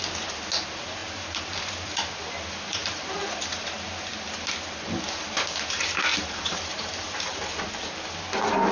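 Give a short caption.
Hands handling and folding leather pieces on a paper-covered worktable: faint, scattered taps, clicks and rustles.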